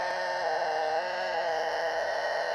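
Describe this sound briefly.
A young Kosovo long-crowing rooster gives one very long, drawn-out crow.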